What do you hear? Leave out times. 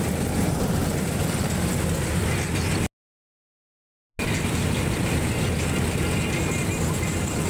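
Combine harvester running steadily while cutting paddy: a dense, unbroken engine and machinery noise heard from the open driver's seat.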